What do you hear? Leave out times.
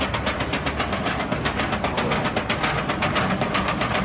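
Visual-Tex A3 DTF printer and its powder shaker unit running.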